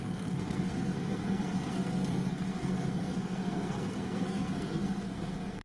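UAZ off-road vehicle's engine running steadily as it drives slowly, a constant low hum over road noise, cut off abruptly near the end.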